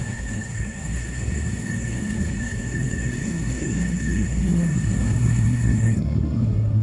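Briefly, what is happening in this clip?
Small bench grinder running, its disc grinding the side of a steel 6201 bearing ring held in pliers to shape it into a bushing.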